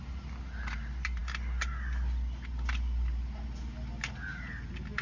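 Several sharp separate clicks of plastic snapping as the press-fit clips of a Toyota Innova's steering spiral cable (clock spring) housing are prised apart by hand, over a low steady hum.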